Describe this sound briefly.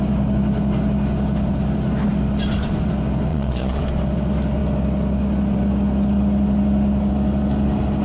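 Mercedes-Benz Citaro G articulated city bus with Voith automatic gearbox driving, heard from inside the passenger saloon: a steady diesel engine and drivetrain drone with road noise.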